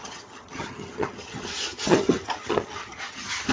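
Cardboard box being opened and its polystyrene foam packing handled: irregular scraping and rubbing of cardboard and foam, with a few sharper knocks, the loudest about two seconds in.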